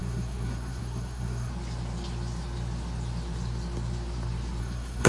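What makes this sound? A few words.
rocker arm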